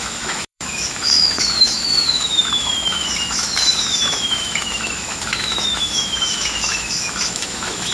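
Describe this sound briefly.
Golden-bellied gerygone singing.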